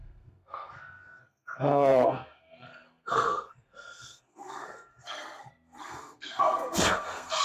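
A man's heavy, strained breathing during a leg-press rep, with a loud grunt about one and a half seconds in and a thump about six and a half seconds in.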